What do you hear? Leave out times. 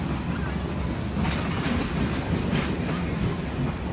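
Maine Eastern Railroad passenger coaches rolling past: a loud, steady rumble of wheels on rail, with sharp clicks now and then as the wheels cross rail joints.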